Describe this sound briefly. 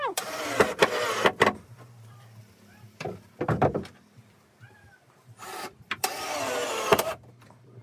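People talking in stretches, over a steady low hum.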